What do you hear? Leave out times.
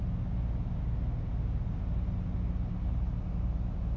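Carrier heat pump outdoor unit running in cooling: a steady low hum from the compressor and condenser fan, with a slow, even pulse in the hum. The system is running normally on its new capacitor, with pressures of about 128 and 312 that are judged good.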